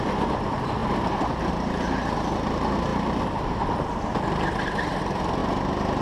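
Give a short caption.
Go-kart running at racing speed around the track, its engine and road noise heard from the kart's onboard camera, a steady unbroken drone.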